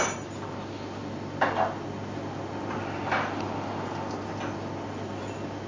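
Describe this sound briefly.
Metal darts clinking and knocking against each other.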